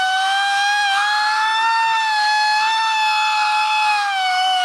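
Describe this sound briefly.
3D-printed air raid siren spun by a compressed-air turbine at 100 PSI. With a rush of air.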